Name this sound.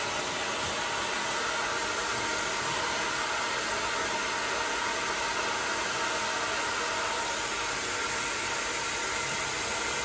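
hair dryer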